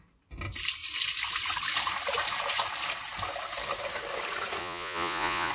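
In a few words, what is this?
liquid pouring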